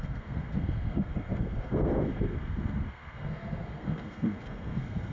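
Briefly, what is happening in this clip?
Wind buffeting a handheld camera's microphone in uneven gusts, a low rumble that swells and fades.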